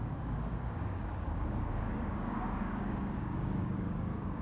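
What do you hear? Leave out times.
Steady low rumble of road vehicle engine and tyre noise, with pitch bands shifting now and then as the engine changes speed.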